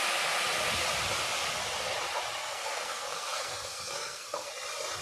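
Water hitting hot mustard oil and ground spices in a steel kadai, a loud steam hiss and sizzle that slowly dies down.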